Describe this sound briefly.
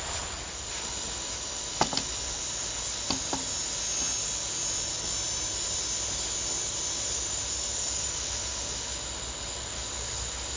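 Steady outdoor summer ambience: a continuous high-pitched insect drone over a low rumble.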